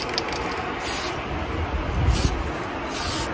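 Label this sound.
spray can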